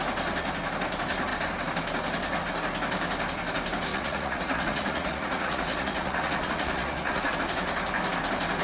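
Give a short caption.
Tractor engine running steadily at a constant speed, a continuous mechanical din with a low hum underneath that never stops or changes.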